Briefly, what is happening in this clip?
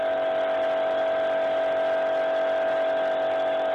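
A small electric motor giving a steady, loud, high-pitched whine.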